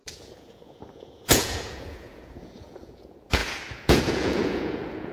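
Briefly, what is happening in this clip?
Aerial fireworks bursting overhead: four loud bangs.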